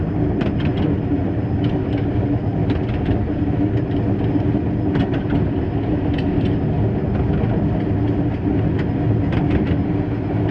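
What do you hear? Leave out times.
Small 0-6-0 well-tank steam locomotive running along 760 mm narrow-gauge track: a steady rumble of wheels on the rails with a hum and scattered sharp clicks throughout.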